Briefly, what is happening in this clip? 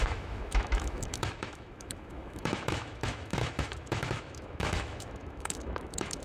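Aerial fireworks bursting overhead.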